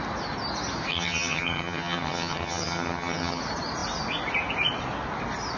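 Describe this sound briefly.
Small birds chirping now and then over a steady rushing background noise.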